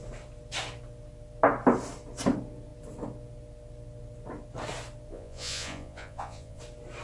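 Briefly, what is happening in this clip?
Handling noises of sheet goods: scattered knocks and short rustling, sliding sounds.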